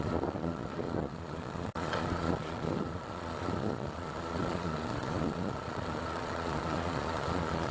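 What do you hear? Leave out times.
Diesel engine of a fire brigade crane truck running steadily.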